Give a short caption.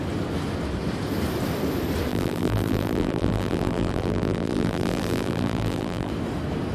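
Autorack freight cars rolling past on steel wheels.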